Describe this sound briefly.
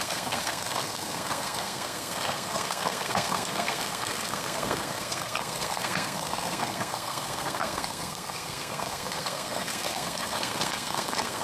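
Chapagetti instant noodles boiling in a pan of water: a steady bubbling hiss, with chopsticks stirring and clicking against the pan now and then.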